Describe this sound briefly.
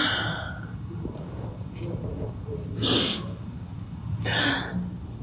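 A woman crying: four sharp, breathy gasping sobs, over a steady low hum.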